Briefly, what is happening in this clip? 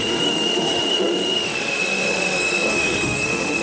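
Kawasaki R160B New York City subway train pulling into the station and braking to a stop: a steady rumble of wheels and running gear.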